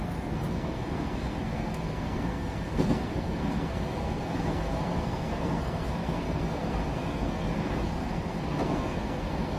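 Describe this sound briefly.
Cab-car running noise from inside a JR West 223 series 0 electric multiple unit (motor car with Toshiba GTO VVVF traction equipment) travelling at speed: a steady rumble of wheels and running gear on the rails. A few sharp clicks and faint, brief high tones come and go.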